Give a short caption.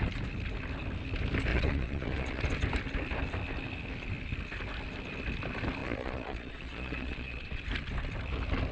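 Mountain bike rolling fast down a dirt trail: steady rumble and rattle of tyres and frame over rough ground, with wind on the microphone and sharp knocks over bumps. An on-and-off steady high whine from the bike runs under it.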